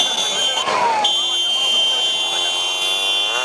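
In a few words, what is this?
buzzing tone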